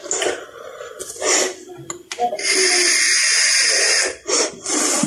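A person vaping: a long steady hiss of air drawn through the vape for about a second and a half in the middle, with short breathy puffs of exhaled vapor before and after.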